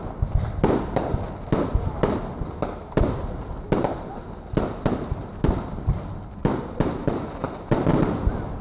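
A fireworks display: aerial shells bursting in an irregular run of sharp bangs, about two a second, some coming in quick pairs.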